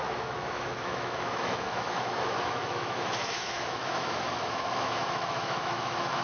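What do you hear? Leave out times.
NJ Transit PL42AC diesel locomotive pushing a train of multilevel coaches away, its engine working hard under steady wheel-on-rail noise.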